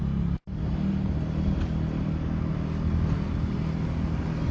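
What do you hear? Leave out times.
A motor vehicle's engine running at a steady speed, a constant low hum under an even rush of noise.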